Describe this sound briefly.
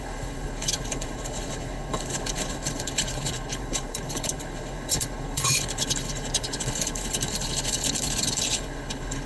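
Scattered clinks, taps and knocks of a stainless steel tray and a pot being handled as pieces of beef tendon and konjac go into the pot.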